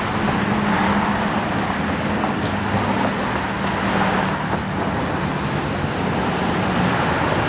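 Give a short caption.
Steady road traffic noise from slow-moving rush-hour traffic: car and bus engines and tyres.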